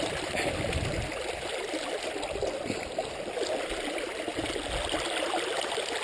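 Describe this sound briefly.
Shallow creek water running and gurgling over sticks and grass tufts at a beaver dam, a steady rushing trickle. A few dull low bumps come through.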